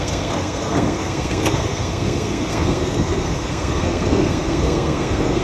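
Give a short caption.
A vehicle travelling along an unpaved dirt road: a steady rumble of engine, tyres and wind.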